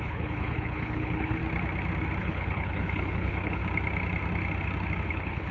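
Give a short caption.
Farm tractor diesel engines running under load, hauling a loaded sugarcane trolley.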